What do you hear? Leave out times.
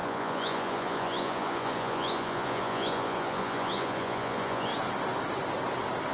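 Outdoor nature ambience: a steady background hiss.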